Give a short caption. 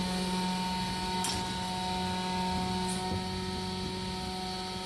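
Press-type rear-loader garbage truck's hydraulic compactor cycling: the engine-driven hydraulic pump runs with a steady hum while the press plate sweeps the hopper.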